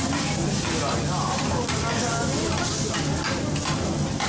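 Prawns sizzling on a steel teppanyaki griddle, with sharp metal clicks several times as a knife and fork tap and scrape against the hot plate.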